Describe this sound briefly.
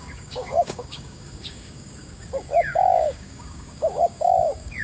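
Spotted doves cooing.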